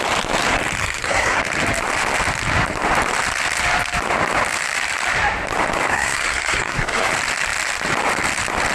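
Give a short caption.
New Year's fireworks and firecrackers going off all around in a dense, continuous crackle of rapid pops, with a few louder bangs scattered through.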